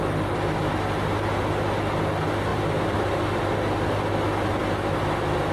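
Berns Air King 20-inch box fan running steadily: a constant rush of air from the spinning blades over a low, even motor hum.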